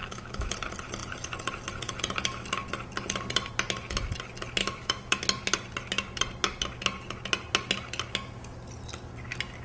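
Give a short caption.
A metal spoon stirring and scraping in a small glass bowl, clicking quickly against the glass as sour cream and sugar are mixed until the sugar dissolves.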